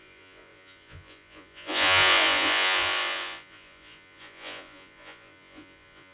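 Cordless drill driving a screw into the wooden box, running once for under two seconds, its motor pitch dipping under load and then recovering. Light clicks and knocks of screws and boards being handled come before and after.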